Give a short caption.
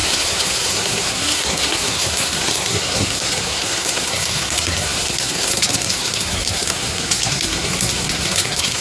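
Steady rain falling, with scattered sharp drop ticks over an even hiss.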